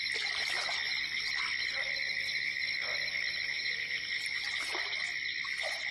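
Early-morning Florida swamp soundscape: a steady, high chorus of frogs and insects, with short separate calls standing out over it every second or so. The whole recording slowly fades down toward the end.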